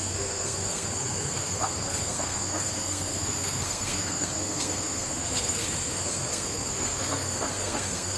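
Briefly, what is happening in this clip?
Steady high-pitched drone of insects.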